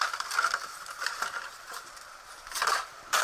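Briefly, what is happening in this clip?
Cardboard and paper packaging crinkling and rustling as a plastic soldering iron controller is pulled out of its box insert, with many small clicks and knocks.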